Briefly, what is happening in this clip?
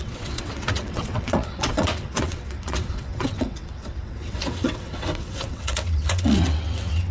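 Irregular metallic clanks, taps and scraping as a new rear fuel tank strap is worked into place around the fuel tank and fastened.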